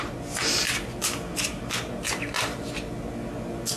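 A tarot deck shuffled and worked through by hand: a run of short, crisp card snaps and rustles, roughly three a second, as a card is drawn from the deck.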